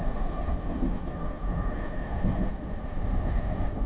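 JR East E231 series electric train running, a loud low rumble overlaid with steady whining tones from its 3-level IGBT VVVF inverter traction system.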